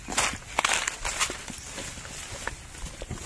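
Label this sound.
footsteps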